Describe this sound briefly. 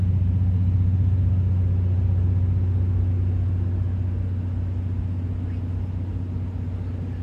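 Steady low drone of a diesel engine running, heard from inside a JNR 12-series passenger coach as the train rolls along.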